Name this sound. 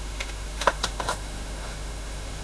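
handling clicks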